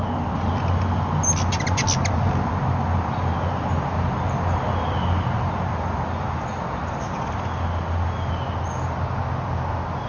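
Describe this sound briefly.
Small birds chirping off and on with short, high, falling notes over a steady low rumble of distant traffic.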